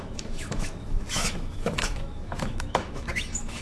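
Footsteps and light knocks on a wooden floor, with the rustle of a cloth coat being handled about one and a half seconds in, and a short rising squeak near the end.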